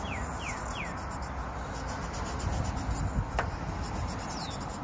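Marker drawing on an eggshell: scratchy rubbing with a few short squeaks that fall in pitch, and a single click in the middle.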